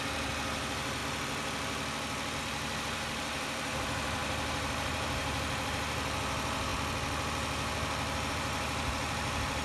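Infiniti I30's V6 engine idling steadily while Sea Foam Spray is being drawn into its intake through a vacuum line.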